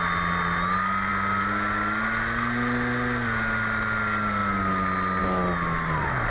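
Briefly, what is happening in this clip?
RC model airplane's motor and propeller heard from a camera on board, with wind rushing over the airframe. The motor note rises and falls.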